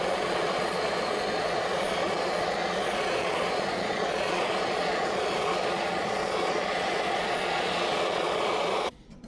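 Handheld gas blowtorch burning with a steady, even hiss while its flame heats a metal stove pot-stand ring. The hiss cuts off abruptly about nine seconds in, followed by a few faint clicks and a short knock near the end.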